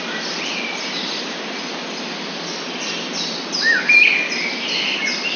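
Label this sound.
otter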